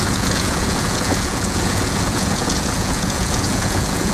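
Heavy rain on the enclosed shell of a velomobile while it rides along a wet road: a steady noise of rain hitting the body over a constant low rumble.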